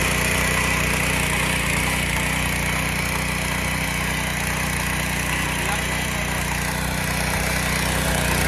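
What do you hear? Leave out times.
Small air-cooled engine of a 7.5 HP SP-1100 power weeder running steadily under load while its rotary tines churn through dry, stony soil.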